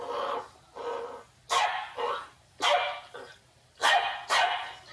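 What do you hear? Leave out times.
Dog barking repeatedly: about a dozen short, sharp barks, many coming in quick pairs.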